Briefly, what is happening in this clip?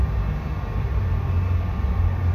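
Steady low rumble of a paint spray booth's ventilation fans running during spraying, muffled through the booth's glass wall.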